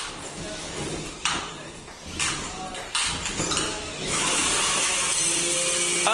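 Three-pound combat robots clanking and scraping against each other in the arena, with irregular metallic knocks. About four seconds in, a steady whirring hiss sets in, with a hum joining it shortly after.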